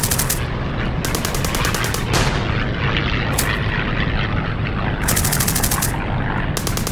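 Machine-gun fire in bursts of about a second, four times, with a single short crack in between, over a steady low rumble of battle.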